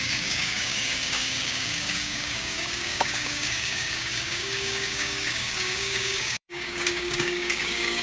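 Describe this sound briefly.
A battery-powered toy train's small motor and gears whirring steadily as it runs along plastic track, with faint stepped low notes underneath.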